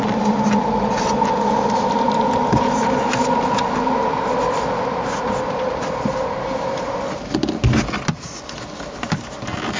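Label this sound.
trim tool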